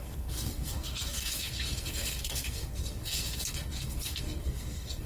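A knife cutting a stick of butter: a run of irregular light scratching strokes that stops near the end.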